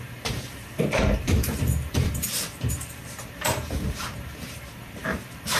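Scattered light knocks and clicks with a few soft thumps about one to two seconds in: footsteps and a small dog moving about on a wooden floor.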